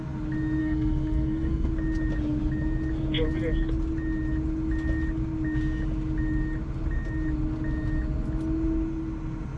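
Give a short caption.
Snowcat engine and tracks running steadily, heard from inside the cab as a continuous drone with a steady hum.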